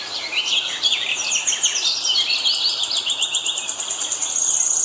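Several birds chirping at once, many quick overlapping calls, with a fast, even, high-pitched trill that grows louder near the end.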